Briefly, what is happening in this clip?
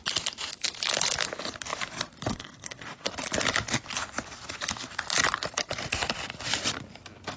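A 1989 Donruss wax-paper card pack being torn open.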